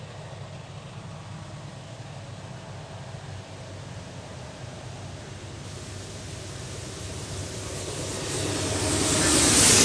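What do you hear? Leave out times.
Norfolk Southern freight train's diesel locomotives pulling out of a tunnel: a steady low engine drone that grows louder as they approach.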